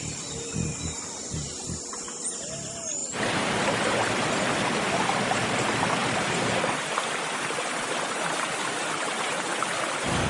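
A steady rushing hiss starts abruptly about three seconds in and cuts off suddenly near the end. Before it come a few faint bird chirps.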